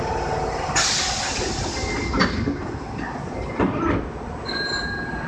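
Osaka Metro 66 series subway car standing at a platform: steady hum of the car's equipment, with a sudden hiss about half a second in and a few short knocks after it.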